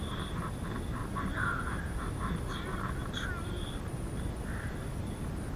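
Bicycle rolling fast on a tarmac path, heard through a bike-mounted camera: a steady low rumble of wind on the microphone and tyre noise, with irregular scratchy rattling bursts.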